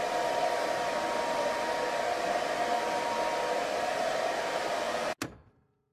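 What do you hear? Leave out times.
Electric hair dryer on a stand blowing steadily, drying a freshly etched metal specimen.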